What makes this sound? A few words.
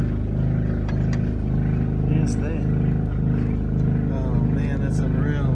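boat engine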